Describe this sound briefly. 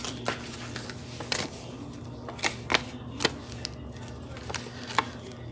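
Irregular small clicks and taps of paper-craft handling: foam adhesive dimensionals being picked off their sheet and pressed onto a cardstock panel on the table.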